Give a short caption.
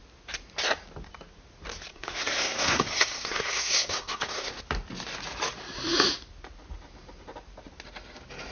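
Hands working on a foam board box, picking and peeling excess hot glue from its seams.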